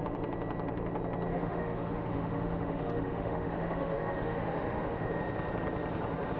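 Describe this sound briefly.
Bell 212 helicopter in flight, its main rotor beating rapidly and steadily over the turbine engines.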